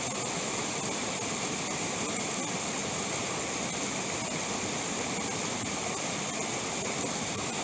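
Mountain stream rushing over and between boulders, a steady, even rush of water.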